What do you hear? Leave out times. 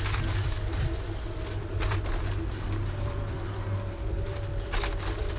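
Steady rumble of wind and road noise from riding a bicycle, with car traffic nearby.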